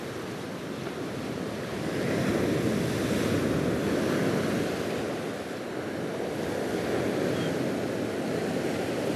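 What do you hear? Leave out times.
Surf on a sandy beach: small waves breaking and washing up the shore, a continuous low rushing that swells and eases several times as the waves roll in.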